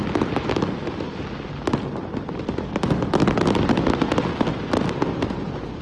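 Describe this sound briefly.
Fireworks display: a dense, continuous barrage of aerial shells bursting with bangs and crackle, swelling and easing in waves.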